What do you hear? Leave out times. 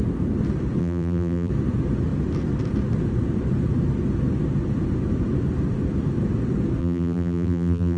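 Steady low cabin drone of an Airbus A321-231 in flight: its IAE V2500 engines and the airflow over the fuselage, heard from a window seat inside the cabin.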